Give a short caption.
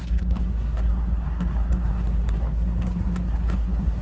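1991 Chevrolet Camaro Z28's tuned-port-injected V8 idling steadily.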